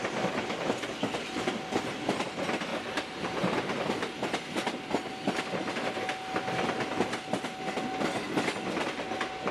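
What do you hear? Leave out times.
Passenger coaches of the Argo Parahyangan rushing past close by, wheels clattering over the rail joints in a steady clickety-clack.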